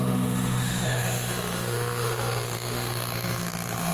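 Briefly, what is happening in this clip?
Diesel tractor engine running hard and revving, its pitch rising and falling as the tractor spins on its rear wheels with the front lifted.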